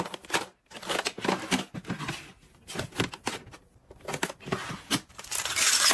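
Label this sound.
plastic packaging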